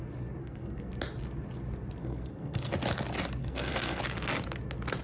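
Clear plastic packaging crinkling as photocard binders wrapped in plastic bags are handled, starting about halfway through and continuing in irregular rustles. One sharp click about a second in.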